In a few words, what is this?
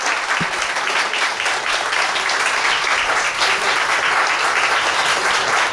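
crowd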